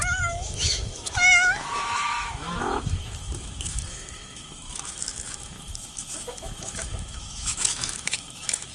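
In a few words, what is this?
cat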